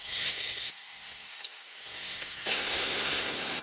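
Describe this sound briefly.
Bowl gouge cutting the inside of a spinning fruitwood bowl on a wood lathe.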